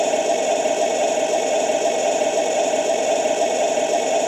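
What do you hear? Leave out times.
Sound module of a Torro 1:16 Leopard 2A6 RC tank playing a simulated tank engine through its speakers.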